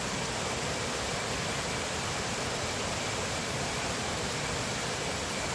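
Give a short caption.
Shallow rocky stream rushing over boulders and down a small cascade: a steady, even rush of running water.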